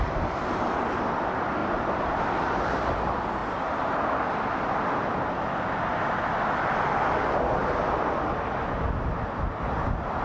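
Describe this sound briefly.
Dual-carriageway traffic passing close by: lorries and cars with steady tyre roar and diesel engine noise that rises and falls gently as vehicles go by.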